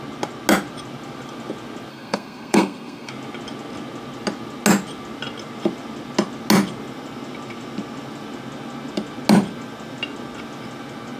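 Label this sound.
hammer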